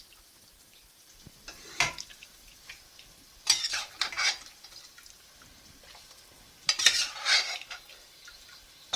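Pieces of boiled goat mutton tipped into a stainless steel pan of frying onion and pepper masala: a few short bursts of clattering and sizzling against the pan, with a faint sizzle in between.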